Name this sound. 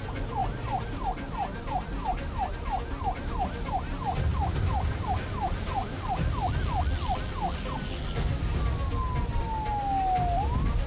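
siren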